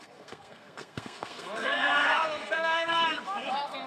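A man's loud shouted call from about two seconds in, lasting over a second, with a few sharp knocks of the nohejbal ball being kicked and bouncing on the clay court.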